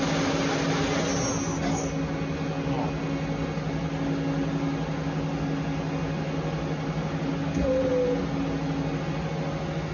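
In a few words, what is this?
lathe spindle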